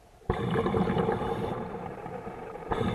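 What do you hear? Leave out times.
Scuba diver breathing underwater through a regulator.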